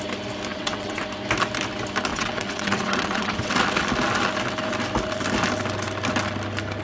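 Twin-shaft shredder running, its motor humming steadily while the cutters chop through a rubber band ball, with a dense crackle of chopping and snapping rubber that is busiest around the middle.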